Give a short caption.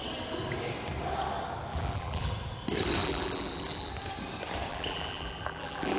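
Badminton doubles rally: racket strokes on the shuttlecock as short sharp hits, with sneakers squeaking on the wooden court floor, in a large reverberant sports hall.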